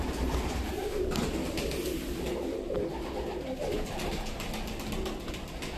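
Domestic pigeons cooing: a steady, low, warbling murmur of several birds, with scattered faint clicks.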